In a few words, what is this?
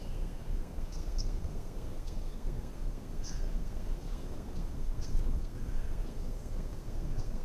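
bird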